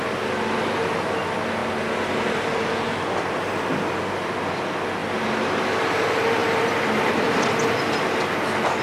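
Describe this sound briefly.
Caterpillar 374F UHD demolition excavator working, its Cat C15 six-cylinder diesel and hydraulics giving a steady droning hum.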